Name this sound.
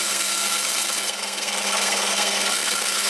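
bandsaw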